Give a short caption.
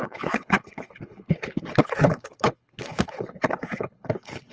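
Cardboard Upper Deck hockey card boxes being handled on a table: irregular taps, knocks and scraping as the boxes are picked up, moved and set down, with a couple of short pauses.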